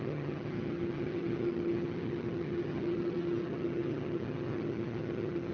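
Steady machine hum with a constant mid-pitched tone over a light hiss, unchanging throughout.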